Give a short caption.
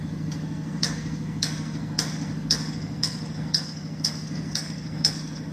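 A steady low machine hum.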